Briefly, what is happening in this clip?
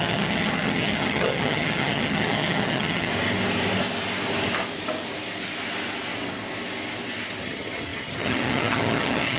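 Automatic packaging machinery running: a continuous mechanical running noise with a steady low hum.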